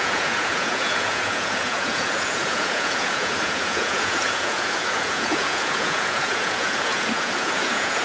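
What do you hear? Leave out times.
Shallow stream running over rocks: a steady rushing of water.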